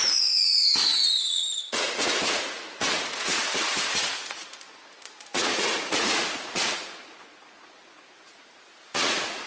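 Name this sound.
fireworks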